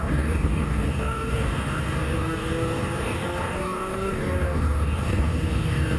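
IAME X30 Junior kart's 125cc two-stroke single-cylinder engine under hard throttle on track. Its note climbs steadily, dips briefly about four and a half seconds in as the kart turns into a corner, then climbs again.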